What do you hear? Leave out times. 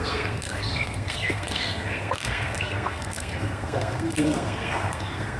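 Pizza being chewed close to a clip-on microphone, with scattered sharp mouth clicks, while birds chirp and call in the background.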